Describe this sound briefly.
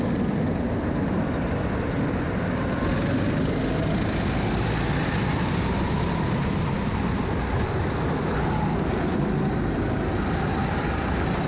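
Go-kart engine running at racing speed.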